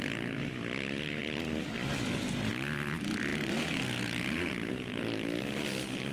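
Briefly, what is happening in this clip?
Several motocross bikes racing past through a dirt corner, their engines revving up and dropping off as each one goes by, one after another.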